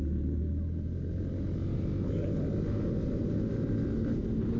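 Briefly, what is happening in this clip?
Motorcycle accelerating hard in third gear, its engine note partly buried under heavy wind rumble on the rider's camera microphone.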